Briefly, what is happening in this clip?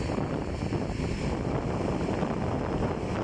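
A boat's engine running steadily under a rush of water and wind, with no break.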